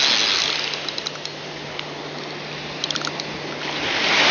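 Penn Battle spinning reel being cranked against a hooked fish on a surf rod: a steady gear whir with a few light clicks about three seconds in. Surf washes in and swells louder near the end.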